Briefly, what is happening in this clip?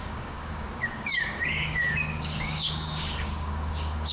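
Small birds chirping and warbling: short, sharp high notes and quick twittering phrases repeating throughout, over a steady low rumble.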